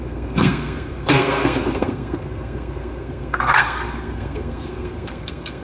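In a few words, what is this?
faucet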